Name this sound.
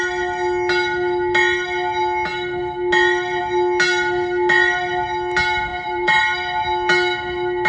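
church bell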